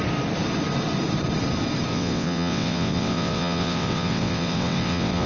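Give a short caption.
Jet engine running steadily: an even rush of noise with faint, high, steady tones over it.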